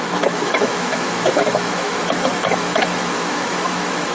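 Keystrokes on a computer keyboard typing a password: a dozen or so short, separate clicks, irregularly spaced, over a low steady hum.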